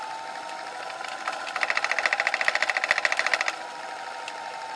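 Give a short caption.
Electric Eel Wheel electric spinning wheel running: a steady motor whir from the spinning flyer, rising in pitch as the speed is turned up.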